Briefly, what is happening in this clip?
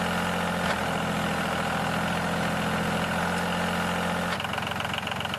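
An engine running steadily.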